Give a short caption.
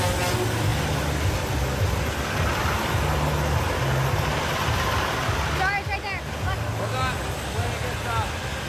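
Busy street din: idling diesel semi-truck engines rumbling under the chatter of a large crowd.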